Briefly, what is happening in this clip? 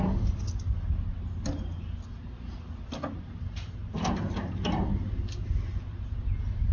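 Hickory twigs being laid on burning charcoal briquettes in the steel side firebox of an offset smoker: scattered light knocks, clinks and scrapes of wood and coals against the metal, over a steady low rumble.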